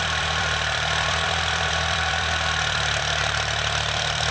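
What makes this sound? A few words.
tractor engine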